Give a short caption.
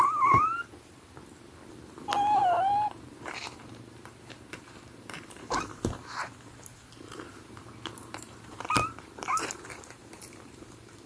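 Oriental Shorthair kittens purring faintly.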